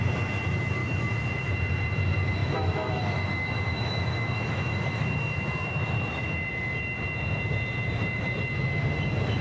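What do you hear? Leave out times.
Model trains running on a layout: a steady low rumble with long, steady high-pitched whines from the locomotives' motors and wheels on the track.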